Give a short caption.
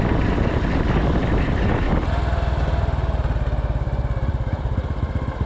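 Honda Super Cub's small single-cylinder four-stroke engine running with wind and road noise while riding, heard from the rider's seat.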